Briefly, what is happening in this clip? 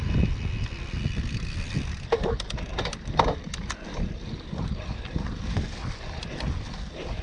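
Mountain bike ridden on a forest trail: a low rumble of tyres and wind on the microphone.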